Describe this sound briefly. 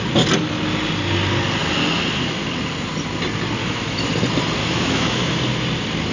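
Heavy diesel engines of backhoe loaders and tipper trucks running steadily while soil is dug and loaded.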